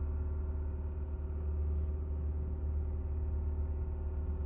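Fishing boat's engine running steadily: a loud, even low drone with a steady hum above it.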